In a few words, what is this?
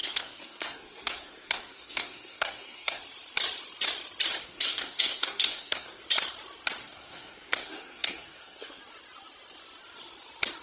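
hammer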